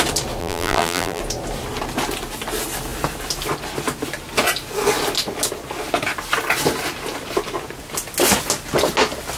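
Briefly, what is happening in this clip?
Cardboard toy packaging and its plastic wrapping being handled: scattered rustles, taps and small knocks as the boxed action figure is turned over.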